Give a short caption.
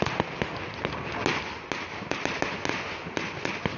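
Aerial fireworks bursting.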